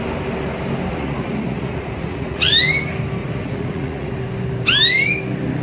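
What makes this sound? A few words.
canary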